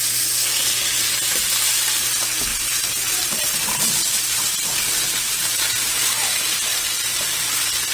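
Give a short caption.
Venison heart frying in a hot cast-iron skillet.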